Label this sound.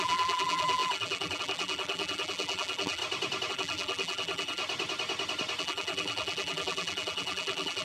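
diesel engine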